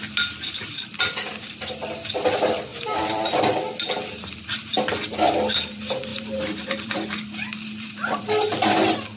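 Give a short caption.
Metal spoon stirring and scraping a crumbly spiced mixture around a nonstick pot, with many quick scrapes and clicks of metal on the pan. A light sizzle of frying runs underneath.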